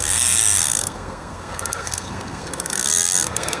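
Fishing reel being wound in, the line retrieved to bring the float rig back. It whirs in two spells of about a second each, with a few short clicks in between.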